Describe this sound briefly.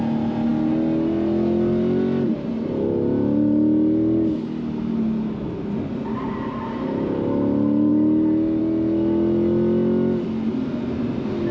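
Twin-turbo C8 Corvette's V8 heard from inside the cabin.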